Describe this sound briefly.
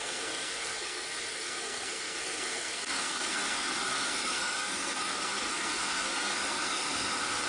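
Steam hissing steadily from Isle of Man Railway steam locomotive No. 4 Loch.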